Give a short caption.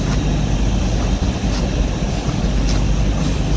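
LNER Azuma train moving through the station with a steady low rumble. A regular clicking of its wheels over the rail joints comes closer and closer together.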